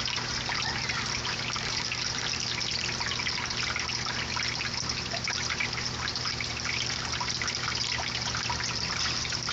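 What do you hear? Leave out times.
Steady trickling water with fine crackle over a faint low hum.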